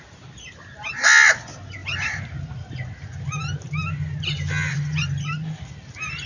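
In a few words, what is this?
birds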